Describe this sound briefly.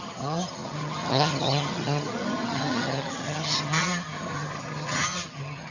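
Remote-control 2WD buggies racing on a dirt track, their electric motors whining and repeatedly rising and falling in pitch as they accelerate and brake, several overlapping at once.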